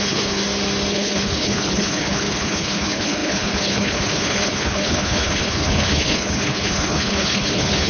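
Electric pressure washer running steadily, its pump motor humming under the hiss of a jet of water sprayed onto a car's bodywork through the white 40-degree nozzle tip.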